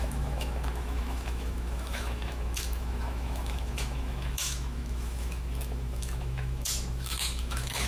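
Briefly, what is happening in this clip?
Close-miked eating: quiet chewing and mouth clicks as meat is pulled off a chicken wing bone, with a handful of sharp smacks.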